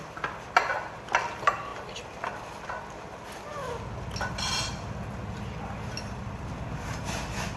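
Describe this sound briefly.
A metal fork clinking and scraping against a plate and a stainless-steel pot.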